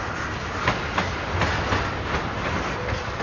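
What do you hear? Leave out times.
Union Pacific intermodal freight train, flatcars loaded with truck trailers, rolling steadily past. Its wheels clack irregularly over the rail joints under a continuous rumble.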